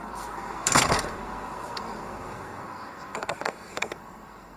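A wooden workshop door being shut: one sharp bang about a second in, then two small clusters of quick clicks at the latch around three and a half and four seconds in, over a steady background hiss.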